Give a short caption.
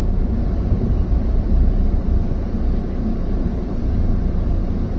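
A car driving along, heard from inside the cabin.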